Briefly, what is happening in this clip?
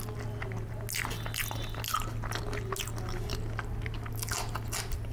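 Close-miked chewing and mouth smacking of a person eating rice with dal and curry by hand, with many short wet clicks, over a steady low hum.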